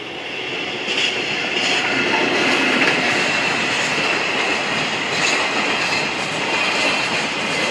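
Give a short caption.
Container freight train hauled by an ED76 electric locomotive rolling past and away: steady wheel-on-rail noise with a high squeal from the wheels.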